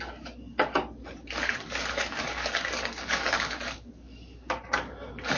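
Ritz crackers being set down one by one on a parchment-lined metal baking sheet: light scattered clicks and taps, with rustling from the opened cracker sleeve in between.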